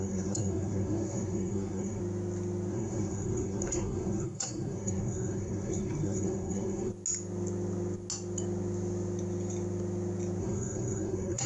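A metal spoon clinking faintly against glass bowls a few times as fruit salad is spooned from one glass bowl into another, over a steady low hum.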